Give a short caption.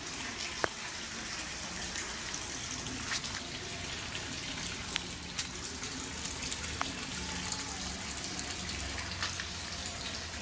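Steady rush of running water, with a few sharp clicks scattered through.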